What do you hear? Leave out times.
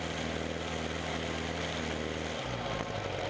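Belarus 940 tractor's diesel engine at full throttle under heavy load on a tractor-pulling run, heard from the driver's seat.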